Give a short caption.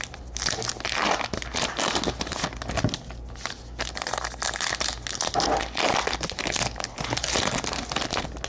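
Sealed 2018 Panini Classics football card packs being torn open, their wrappers ripping and crinkling in a run of irregular rustling bursts with short pauses between packs.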